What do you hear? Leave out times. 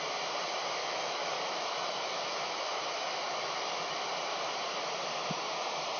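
Steady hiss of static from a handheld 2-metre FM radio receiver, with no voice coming through between transmissions from the International Space Station.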